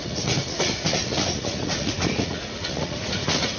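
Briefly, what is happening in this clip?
Passenger train running along the track, heard from an open window of the coach.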